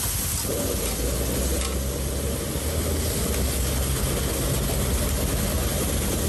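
Stir-frying kuey teow in a steel wok over a high-flame burner: a steady low rumble from the burner under the sizzle, with a short clink of the steel ladle against the wok near the start and again about one and a half seconds in.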